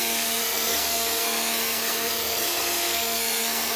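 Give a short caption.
Pressure washer running: the loud, steady hiss of the high-pressure water jet spraying onto concrete paving, over a steady machine hum from the washer's motor and pump.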